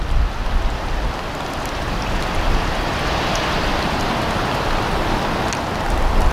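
Floodwater washing among ice floes and debris: a steady hiss of water, with wind rumbling on the microphone at the start and again near the end.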